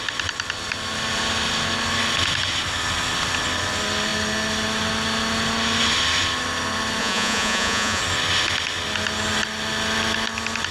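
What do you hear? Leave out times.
Honda CR250 single-cylinder two-stroke motocross engine running under way on the road, its revs climbing and dropping back again and again.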